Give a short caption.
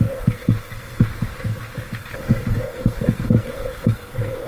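Irregular dull knocks and thumps from a mountain bike rolling over rough ground, picked up through an action camera's mount.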